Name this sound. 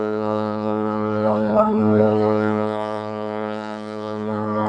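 ship horn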